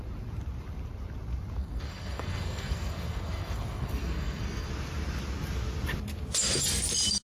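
A steady low rumble that turns hissier about two seconds in, then a loud shattering crash near the end that cuts off suddenly into silence.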